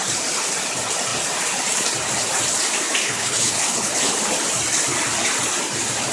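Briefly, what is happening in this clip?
Heavy rain pouring down steadily onto a paved street.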